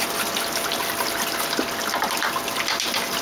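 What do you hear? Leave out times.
Water trickling steadily.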